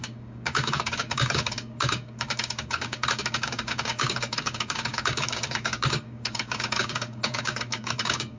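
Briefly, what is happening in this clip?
Fast continuous typing on an F77 Model F keyboard: a rapid stream of buckling-spring key presses, broken by a few brief pauses.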